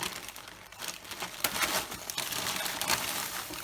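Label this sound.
packaging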